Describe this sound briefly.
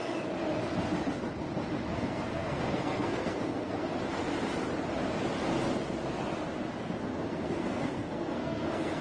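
Intermodal container freight train rolling past: a steady rumble of steel wheels on rail with a running hum and repeated clicks over the rail joints.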